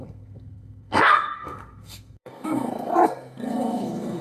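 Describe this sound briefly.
Yorkshire terriers barking and growling in play.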